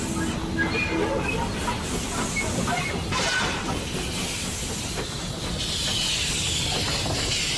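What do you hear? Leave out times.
Heavy railway train rolling on track.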